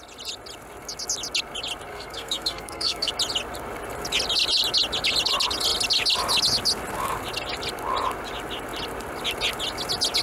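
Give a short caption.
A feeding flock of Hornemann's Arctic redpolls calling.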